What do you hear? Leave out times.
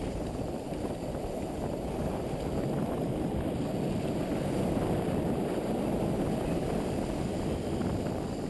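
Downhill mountain bike ridden fast over cobblestones: a loud, steady rumble and rattle of tyres and bike, mixed with wind on the action-camera microphone.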